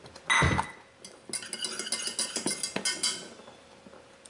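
A knock about half a second in, then a wire whisk clinking rapidly against the side of a stainless steel saucepan as thick cooked cornstarch pudding is stirred, for about two seconds before fading to a few light taps.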